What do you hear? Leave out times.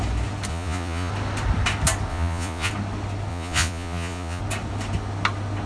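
Scattered light clicks and taps of parts being handled and fitted on top of an engine's valve cover, over a steady low hum.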